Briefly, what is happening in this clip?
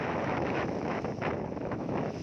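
Small sea waves breaking and washing over a shallow, weed-covered rock shelf, a steady rush of splashing and fizzing water, with wind buffeting the microphone.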